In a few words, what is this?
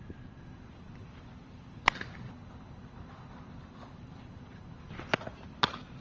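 catcher's mitt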